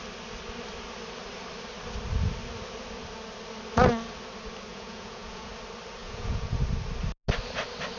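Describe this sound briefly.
A mass of honeybees buzzing in a steady hum.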